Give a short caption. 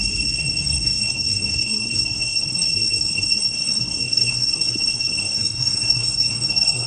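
A steady, unbroken high-pitched insect drone, cicadas, holding one pitch throughout.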